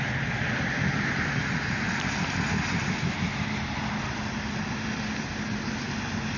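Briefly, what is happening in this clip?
Steady hiss of a garden sprinkler spraying water, over a steady low hum.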